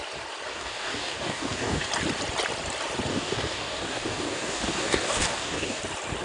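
Small waves washing and lapping in shallow seawater close to the microphone: a steady rush of water with irregular splashes. The sound drops out abruptly right at the end.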